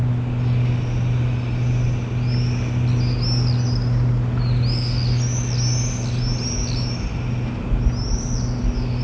Rue Vaugelas, Aix-les-Bains, France - Les martinets
Le ballet des martinets au dessus des toits d'Aix-les-bains depuis la cour de la MJC un dimanche matin.